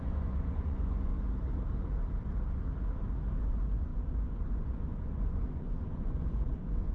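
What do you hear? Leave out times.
Steady road noise inside a moving car: engine hum and tyres running on a wet street.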